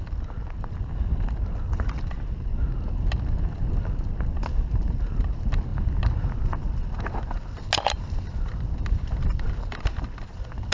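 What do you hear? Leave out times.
Mountain bike riding down a dirt forest singletrack, heard from the rider's camera: a steady low wind rumble on the microphone and the tyres rolling, with frequent clicks and rattles from the bike.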